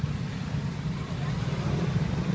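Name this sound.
street traffic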